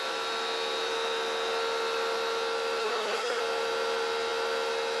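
Wholesun 3000 PSI electric pressure washer running under load, its motor and pump giving a steady whine over the hiss of water spraying through the gun's soap-dispenser foam bottle. It cuts off suddenly at the very end as the trigger is released.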